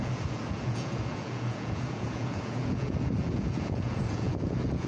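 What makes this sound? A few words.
air conditioner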